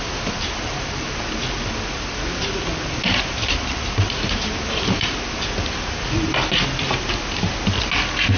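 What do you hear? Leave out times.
A kitten's paws and claws tapping and scratching on cardboard boxes as it scrambles after its own tail: irregular sharp clicks and knocks, a few louder than the rest.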